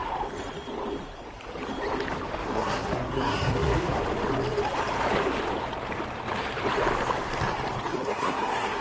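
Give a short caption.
Small waves splashing and lapping against rocks at the water's edge, rising and falling in level.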